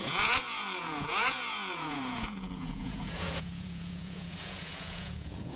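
Sports car engine revved hard twice, its pitch climbing and falling each time, then running at a steadier pitch as the car moves off.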